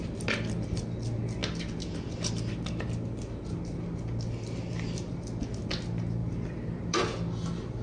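Soft squishing and light pats of hands working oiled dough in a plastic bowl, with a few small clicks and a sharper knock near the end, over a steady low hum.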